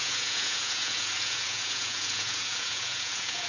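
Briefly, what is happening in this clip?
Masala-coated Indian mackerel shallow-frying in hot oil on a flat iron tawa, a steady spitting sizzle.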